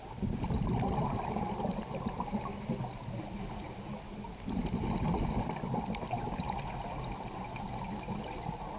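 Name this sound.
scuba regulator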